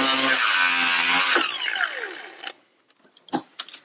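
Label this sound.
power saw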